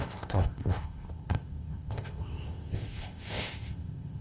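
A few light knocks and handling noises as objects are moved about on a table, over a faint steady low hum.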